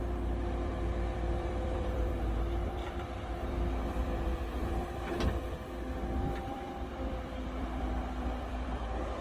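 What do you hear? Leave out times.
Heavy diesel earthmoving machinery running with a steady deep rumble, overlaid by scattered sharp clanks and knocks.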